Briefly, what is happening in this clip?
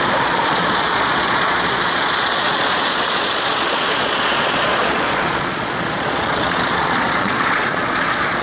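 Steady rush of water and wet tyres as cars drive through floodwater covering the road.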